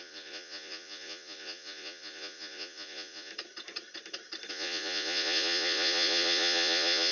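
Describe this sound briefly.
Stuart No. 1 model steam engine, a single-cylinder vertical engine, running steadily with a rapid, even beat and light mechanical clatter. It runs smoothly, its main bearing top cap adjusted to clamp slightly tighter on the crankshaft.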